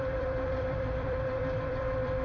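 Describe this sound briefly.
Cab interior of a ČD Cargo class 130 electric locomotive under way hauling a heavy freight train: a steady low running rumble with a constant high-pitched hum over it.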